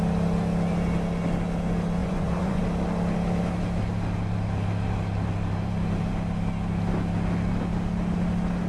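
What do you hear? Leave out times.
Yamaha MT-07's parallel-twin engine running at a steady cruise through an Akrapovic exhaust, with an even, unchanging engine note.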